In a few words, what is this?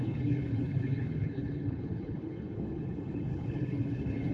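train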